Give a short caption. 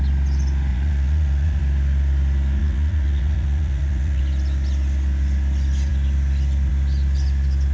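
A steady low mechanical hum, even in level throughout, with a few faint bird chirps.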